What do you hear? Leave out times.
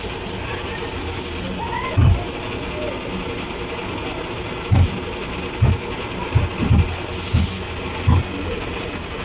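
Hair dye being brushed on by a hand in a loose plastic glove: quiet rustling of the plastic with scattered soft knocks and clicks of the brush.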